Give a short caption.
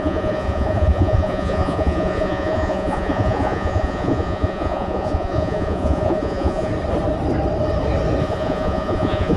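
JR Chuo Line electric commuter train running at a steady speed, heard from inside the cab. An even rumble carries a steady hum that holds one pitch throughout.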